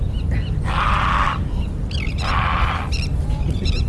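Baitcasting reel being cranked in short spells, its whir coming in bursts of under a second. Faint high bird calls are heard between the bursts.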